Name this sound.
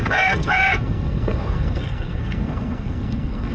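laughter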